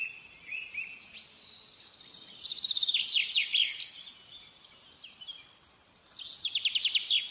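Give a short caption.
A small songbird singing.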